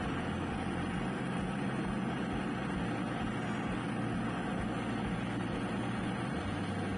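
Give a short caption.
Gas brazing torch burning with a steady hiss, its flame held on a copper-to-steel refrigerator pipe joint being brazed with borax flux.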